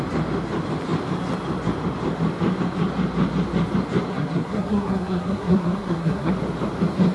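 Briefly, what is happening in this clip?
C58 239 steam train passing.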